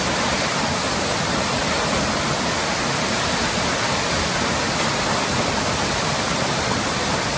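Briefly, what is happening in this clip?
Steady rushing of a waterfall: an even, unbroken wash of falling water.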